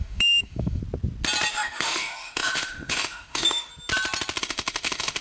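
A short loud beep about half a second in. Then a fully automatic 9mm M4-style submachine gun fires six rapid bursts, the last one the longest, and the steel target plates ring under the hits.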